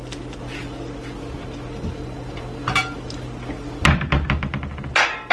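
A plate clattering as it is set down on stacked metal baking pans: one sharp clack about three and a half seconds in, then a quick rattle and a few more clacks near the end. A low steady hum runs underneath.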